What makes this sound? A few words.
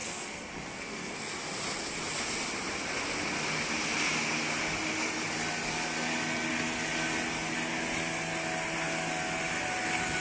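boat engine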